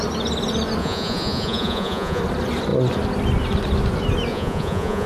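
Honeybees from an open hive buzzing steadily, with a brief louder hum about two and a half seconds in.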